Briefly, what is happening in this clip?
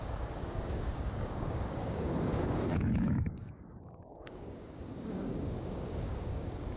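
Breaking surf churning and washing close around the microphone.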